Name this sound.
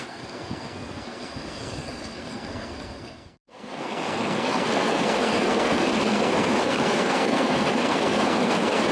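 stream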